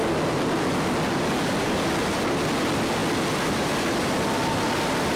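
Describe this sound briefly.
Loud, steady running noise of a moving passenger train: wheels on the rails and air rushing in through open carriage windows.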